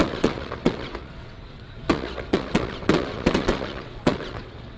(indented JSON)
{
  "title": "Sanmin Rd., Baozhong Township - Matsu Pilgrimage Procession",
  "date": "2017-03-01 15:47:00",
  "description": "Firecrackers and fireworks, Many people gathered at the intersection, Matsu Pilgrimage Procession",
  "latitude": "23.70",
  "longitude": "120.31",
  "altitude": "12",
  "timezone": "Asia/Taipei"
}